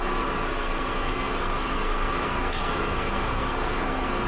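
A steady mechanical hum with a thin, steady whine over it, and a single faint click about two and a half seconds in.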